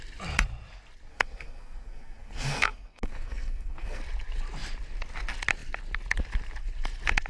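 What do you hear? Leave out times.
Sea water sloshing and splashing close to a mouth-mounted GoPro as a surfer paddles a surfboard through choppy whitewater, with many short crackling splashes.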